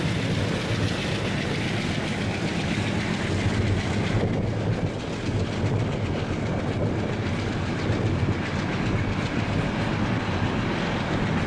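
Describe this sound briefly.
Flatcars loaded with shipping containers, part of a long freight train, rolling past close by: a steady rumble with the clickety-clack of wheels over the rail joints.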